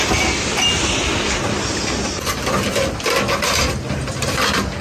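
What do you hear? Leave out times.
Cloth rustling and hands handling fresh tandoor flatbread, wrapping it and tearing a piece, with scattered soft clicks and knocks.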